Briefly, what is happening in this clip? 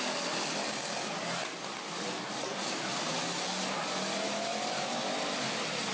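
Race cars' engines running around the oval track, their pitch rising and falling as they pass, over a steady wash of noise.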